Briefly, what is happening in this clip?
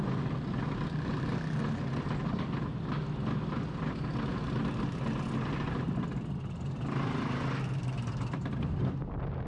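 Mack Rides wild mouse coaster car rolling out of the station and climbing the chain lift hill: a steady mechanical rumble and clatter of the lift heard from the car.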